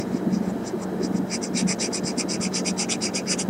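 A pencil coloring on paper, scratching back and forth faintly. A few scattered strokes come first, then from about halfway a quick even run of about nine strokes a second.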